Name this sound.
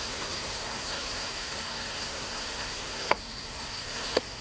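machete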